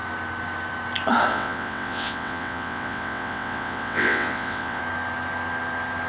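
Steady electrical hum in a small, quiet room, broken by a few brief soft sounds from a person close to the microphone: a short sigh-like sound about a second in, and a breathy sound about three and a half seconds in as she rubs her face.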